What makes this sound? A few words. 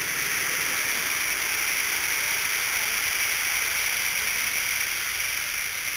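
steam locomotive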